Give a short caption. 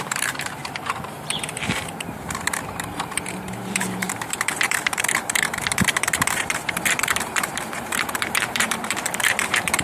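A Plasti Dip aerosol can being shaken.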